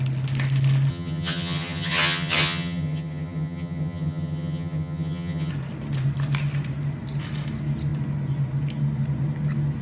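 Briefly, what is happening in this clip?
A utility knife blade slicing into bars of soap, with repeated crisp scraping and crackling cuts as flakes and small scored cubes break off and fall.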